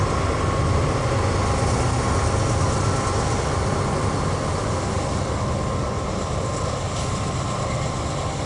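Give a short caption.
CSX mixed freight train coming up and rolling past, a steady low rumble with wheel noise.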